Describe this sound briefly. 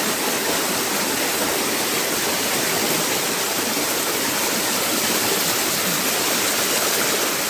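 A small stream rushing and splashing over a low rocky drop: a steady, even rush of water.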